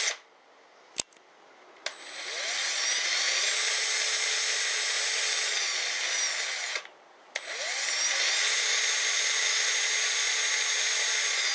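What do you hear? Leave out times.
Black & Decker 20V Max lithium cordless drill (model BDCDMT120) spinning its bit freely in the air. The trigger is squeezed and released in five runs, each winding up to a steady high motor whine and winding down again in the short gaps.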